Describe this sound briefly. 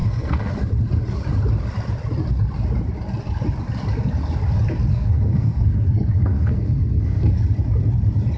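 Heavy typhoon rain pelting a moving car's roof and windshield, heard from inside the car over a steady low rumble of engine and road noise, with the windshield wipers sweeping.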